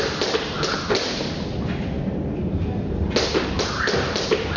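A run of sharp taps and thumps, two to four a second, pausing for about two seconds in the middle before starting again.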